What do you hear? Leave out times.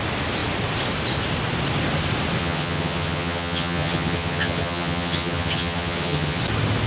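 Insects shrilling outdoors.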